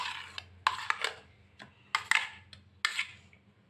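A spoon scraping and knocking against the inside of a steel mixer-grinder jar, working thick urad dal batter out of it. There are about five short separate strokes.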